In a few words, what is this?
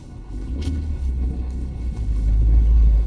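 car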